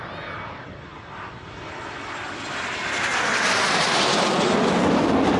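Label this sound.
jet aircraft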